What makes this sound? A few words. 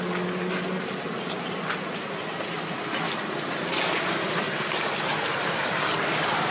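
ambient noise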